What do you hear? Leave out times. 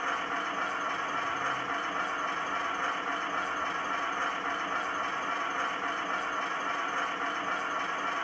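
Sound-fitted model of a GWR streamlined diesel railcar, its speaker playing a steady diesel engine idle at a standstill.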